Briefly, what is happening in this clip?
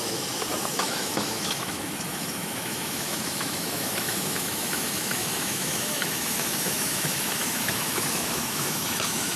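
Ridable live-steam scale model of a Pennsylvania Railroad locomotive hissing steam steadily as it rolls slowly through the yard. A few sharp clicks break in.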